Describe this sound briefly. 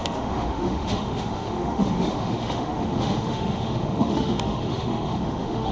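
Running noise of an electric commuter train heard from inside the car: a steady rumble of wheels on rails, with a couple of sharp clicks.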